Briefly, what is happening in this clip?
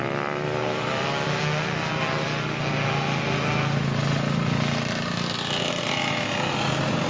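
Two-stroke Yamaha F1ZR underbone race bikes running hard, their engine pitch sweeping up and down repeatedly as they accelerate, back off and pass.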